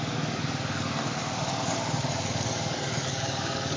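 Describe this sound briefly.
A motor running steadily.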